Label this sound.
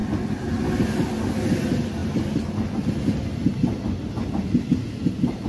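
passenger train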